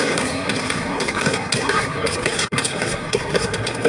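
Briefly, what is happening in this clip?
Cut guava pieces being tossed and mixed by hand in a steel bowl, giving many irregular light clicks and clatters against the metal.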